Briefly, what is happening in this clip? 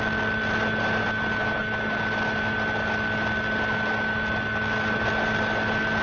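Electric motor and propeller of an HK Sky Eye FPV model plane, heard from on board: a steady high whine over a rushing noise.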